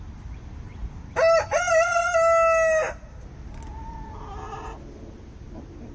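A rooster crows once, loud: a couple of short notes running into one long held note. A fainter call follows about a second later.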